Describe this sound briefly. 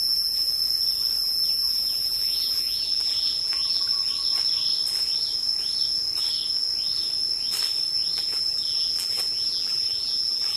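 Insects drone in a steady high-pitched whine while footsteps crunch on dry leaf litter.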